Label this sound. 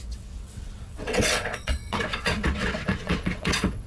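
pepper grinder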